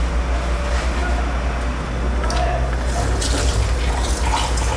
São Domingos, Niterói - Rio de Janeiro, Brazil - Preparing breakfast. House of 9 women.
Preparing breakfast. House of 9 women.
Preparando café da manhã. Na casa das 9 mulheres.